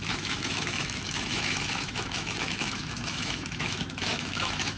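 Continuous close crackling and rustling made of many small crisp clicks, from a fried-chicken and shrimp takeaway meal being handled and eaten in its paper wrappers and foil tray.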